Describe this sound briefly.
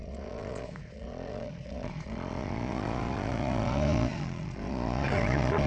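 Honda CRF450 dirt bike's single-cylinder four-stroke engine revving up and dropping back over and over as it is worked through boggy ground.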